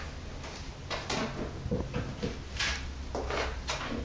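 Metal drywall taping knife spreading joint compound into an inside corner: a series of short scraping strokes of the blade, over a steady low hum.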